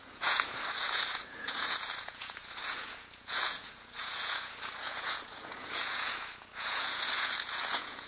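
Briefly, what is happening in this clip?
Footsteps crunching on dry leaf litter and twigs, with brush and vines rustling against the walker, in irregular bursts.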